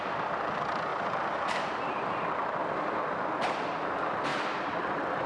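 Four sharp bangs ring out over a loud, steady din of riot noise: one at the start, then about two seconds apart, the last two close together.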